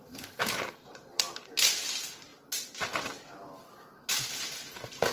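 Plastic tub of dry cat treats being handled and opened, the treats rattling and scattering onto the hard floor in about five short, irregular clattering bursts.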